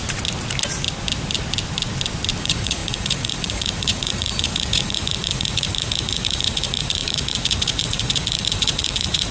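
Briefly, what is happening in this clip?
Fishing reel being cranked steadily to retrieve a crankbait: a fast, even ticking of the reel.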